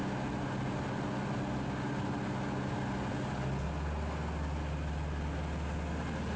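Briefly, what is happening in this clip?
Van Hool AG300T trolleybus's auxiliary diesel engine running while the bus drives, heard from inside the passenger cabin.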